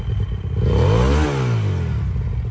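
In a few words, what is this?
motorcycle engine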